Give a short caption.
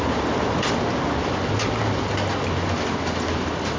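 Steady rain falling.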